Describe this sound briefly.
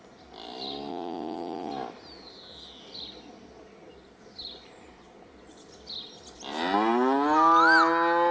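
A cow mooing.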